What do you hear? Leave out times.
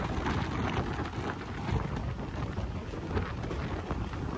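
Passenger train running at speed: a loud, steady rumble of wheels on the track with rapid, uneven clatter, and wind buffeting the microphone.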